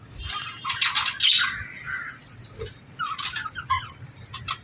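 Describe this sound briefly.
A flock of budgerigars chirping and chattering, short scattered calls throughout.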